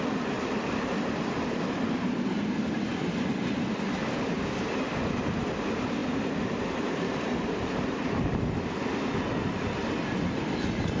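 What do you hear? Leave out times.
Long freight train of open-top wagons rolling past at close range, wheels clattering over the rail joints in a steady rumble.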